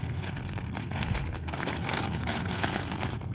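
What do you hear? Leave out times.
Clear plastic bag crinkling and rustling as a plastic toy mask is worked out of it.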